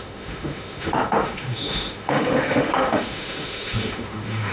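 Ceramic plates and dishes clinking and knocking on a table, a few sharp knocks between about one and three seconds in, with softer handling noise between them.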